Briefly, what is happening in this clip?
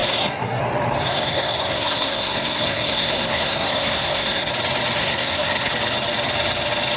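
Wood lathe running with a steady hum while a hand-held turning tool cuts the outside of a spinning spalted wood bowl.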